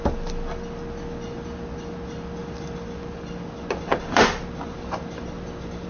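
Light clicks and taps of an iPhone XS box and its packaging being handled, with one sharp knock about four seconds in. A faint steady hum lies underneath.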